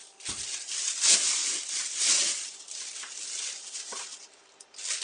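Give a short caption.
Clear plastic bag crinkling in irregular handfuls as a football helmet is pulled out of it.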